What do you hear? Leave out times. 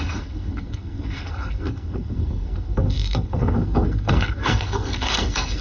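Hand scraper prying and scraping sticky Stopaq visco-elastic coating off a steel pipe.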